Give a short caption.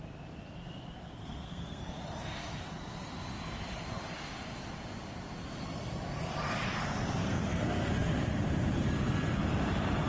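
Jet airliner engines.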